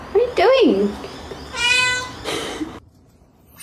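A domestic cat meowing: a long meow that rises and falls in pitch about half a second in, then shorter calls around two seconds in.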